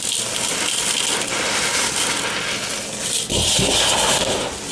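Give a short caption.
Bare hands squeezing and crumbling dry, powder-coated chalky chunks: a run of irregular soft crunches with crumbs and powder spilling.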